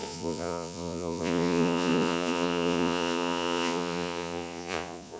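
Green chillies and cumin seeds sizzling in hot oil in a non-stick frying pan, stirred with a wooden spatula. About one and a half seconds in, a louder steady whirring hiss with a high whine starts and runs for a couple of seconds. A single sharp click comes near the end.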